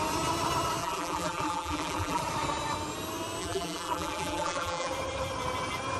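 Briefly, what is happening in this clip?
Electric juice blender switched on with a click.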